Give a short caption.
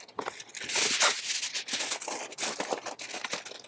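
Aluminium foil crinkling and crackling as a sheet is laid over a foil pan and crimped down around its rim.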